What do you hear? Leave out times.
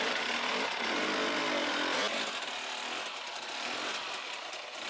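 300cc enduro motorcycle engine running hard off-road, its revs rising and falling over and over as the throttle is worked.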